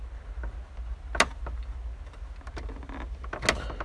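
Car stereo head unit being pushed into its metal dash mounting cage: two light clicks, one about a third of the way in and a sharper one near the end, as the unit is pressed toward the point where the cage's tabs catch it.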